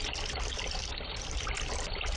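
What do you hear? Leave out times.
Small backyard pond fountain trickling and splashing steadily into the pond water.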